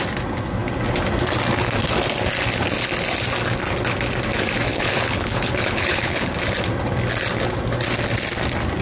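Plastic bag of frozen broccoli florets crinkling as it is handled and opened, growing louder about a second in.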